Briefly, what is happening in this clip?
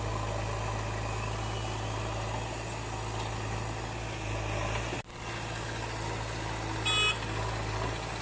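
Diesel engines of a JCB 3DX backhoe loader and a Massey Ferguson tractor running as heavy machinery loads mud, a steady low hum.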